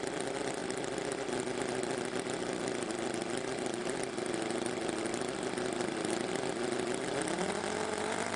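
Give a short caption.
TechnoPower 9C one-fifth-scale nine-cylinder four-stroke radial engine, glow-plug ignited and burning methanol-nitromethane fuel, running on a test stand and turning a propeller. It holds a steady speed.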